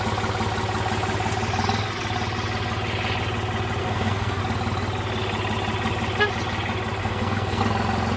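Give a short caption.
Diesel farm tractor engine idling steadily.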